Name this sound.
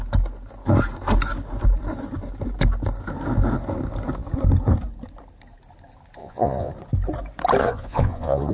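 speargun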